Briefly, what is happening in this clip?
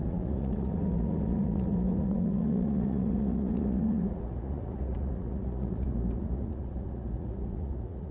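Cadillac CTS-V's V8 engine heard from inside the cabin, running steadily at speed on track.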